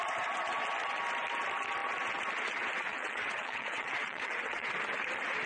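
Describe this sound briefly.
Audience applauding steadily.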